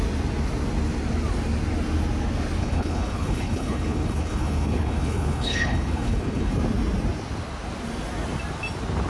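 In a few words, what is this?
port machinery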